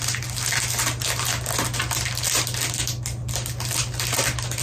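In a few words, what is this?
packaging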